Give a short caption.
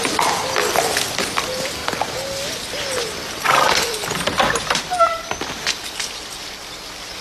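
Horse's hooves clip-clopping.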